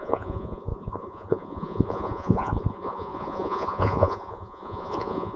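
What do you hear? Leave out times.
River water splashing and sloshing close to the microphone, with many irregular small splashes.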